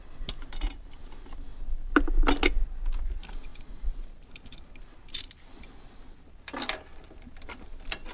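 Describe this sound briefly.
Ratchet wrench clicking in short runs as a spark plug is turned into the mower's engine.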